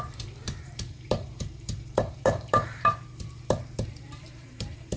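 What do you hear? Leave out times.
Long wooden pestle pounding garlic cloves into paste in a mortar.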